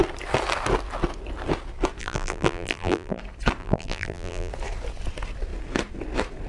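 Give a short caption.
Mouthfuls of matcha-powdered shaved ice being bitten and chewed: dense, continuous crunching and crackling of ice.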